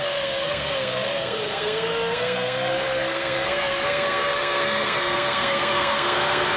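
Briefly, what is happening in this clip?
Super stock 4x4 pulling pickup's engine running at full throttle as it drags the weight sled, holding a steady high pitch.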